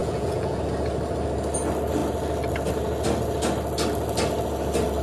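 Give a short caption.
An engine running steadily at a constant speed, with a few faint clicks scattered over it.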